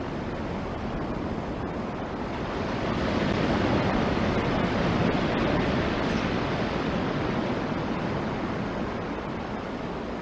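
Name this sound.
ocean waves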